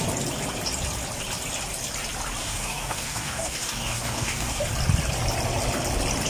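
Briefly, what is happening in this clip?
Water trickling and splashing steadily in a small rocky fish pond, swelling and easing a little.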